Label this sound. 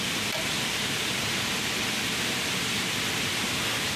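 knocks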